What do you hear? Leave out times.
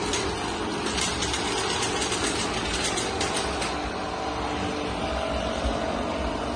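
Laresar robot vacuum and mop combo running across a hardwood floor with a steady whirring hum.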